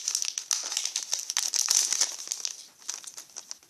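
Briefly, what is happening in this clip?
Foil wrapper of a Pokémon trading card booster pack crinkling as it is torn open by hand.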